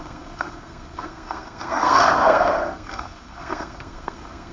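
Brushless-motor RC 4x4 truck on asphalt: one short, loud burst of motor and tyre noise as it accelerates away, about one and a half seconds in, lasting about a second. Small clicks and rubbing from handling the transmitter are heard around it.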